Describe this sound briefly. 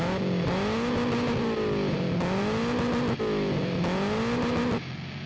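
An engine revving.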